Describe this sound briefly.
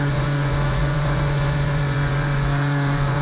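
Onboard sound of a canard model plane in flight: its motor and propeller run at a steady high whine, with wind rumbling on the microphone.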